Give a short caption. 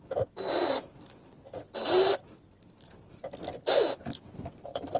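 Cordless drill-driver running in four short bursts, its motor whine rising as each starts, driving in the screws of the mower engine's valve cover.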